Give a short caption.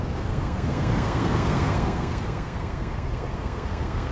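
Waves crashing.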